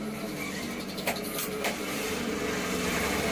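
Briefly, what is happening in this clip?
Road traffic going past.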